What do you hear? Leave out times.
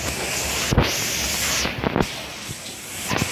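About six sharp knocks and taps, some in quick pairs: a phone being handled and bumped close to its microphone.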